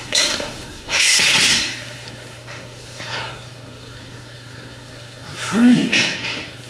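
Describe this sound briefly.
Irregular metal clinks, scrapes and knocks of a knife working at the base of a metal mesh cage.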